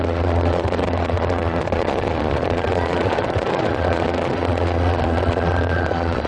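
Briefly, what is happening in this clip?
Fireworks going off in a rapid, continuous stream of crackles and pops.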